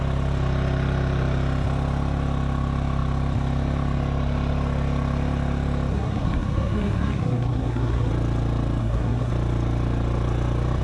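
ATV engine running steadily under way, its note dropping slightly about seven seconds in.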